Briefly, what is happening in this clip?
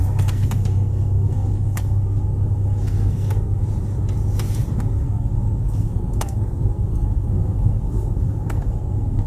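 Steady low hum of a Chrysler sedan's engine and tyres heard from inside the cabin as the car creeps forward and slows, with a few faint scattered clicks.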